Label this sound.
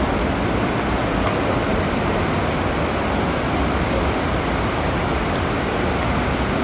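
waterfall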